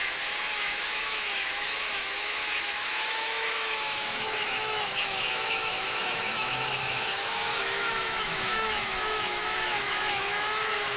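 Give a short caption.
Electric angle grinder running steadily, its disc grinding down the horn of a cow's hoof during trimming, with a slightly wavering whine over a hiss.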